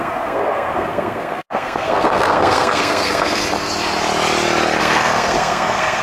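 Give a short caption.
Westland Sea King Mk41 helicopter flying past: twin turboshaft engines and main-rotor blade noise.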